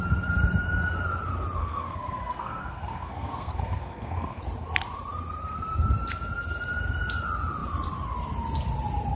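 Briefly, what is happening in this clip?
Emergency vehicle siren on a slow wail.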